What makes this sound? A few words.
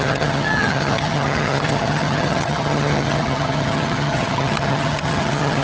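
ambient noise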